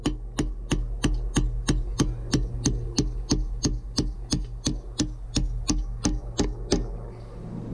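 Hammer blows on a steel drift, driving the pivot pin out of a mini excavator's hydraulic ram. The blows are sharp metallic strikes at an even pace of about three a second, stopping about six and a half seconds in.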